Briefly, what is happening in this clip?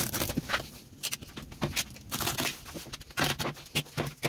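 Scraping and scratching in short, irregular bursts, with handling knocks, as a flat metal scraper is worked along the wooden mould frame around a cured epoxy tabletop.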